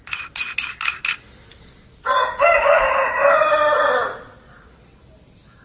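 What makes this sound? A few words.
rooster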